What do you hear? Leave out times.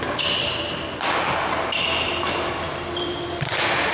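Badminton rackets hitting a shuttlecock back and forth in a rally.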